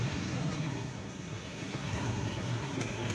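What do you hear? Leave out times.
Road traffic: motorcycles and cars driving past.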